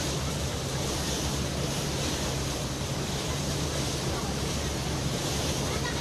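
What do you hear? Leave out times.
Motor boat under way: a steady low engine hum under the rush of water along the hull and wind on the microphone.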